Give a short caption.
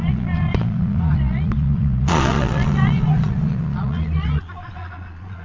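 A motor vehicle engine running close by.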